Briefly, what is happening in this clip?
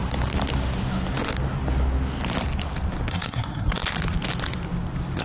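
A vehicle engine running steadily as a low hum.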